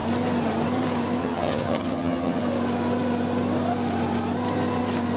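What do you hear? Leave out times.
A URACO Predator stump shredder, driven by a Caterpillar C15 six-cylinder turbo diesel, running steadily under load as its rotor shreds tree stumps.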